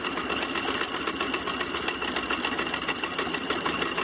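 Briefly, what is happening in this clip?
6-inch Samson steam traction engine running steadily along the road, its motion work and gearing giving a rapid, even mechanical clatter.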